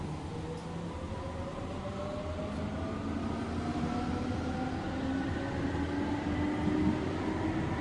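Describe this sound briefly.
Keihan 2600 series 0 subseries electric train at a stand: two loud compressed-air hisses.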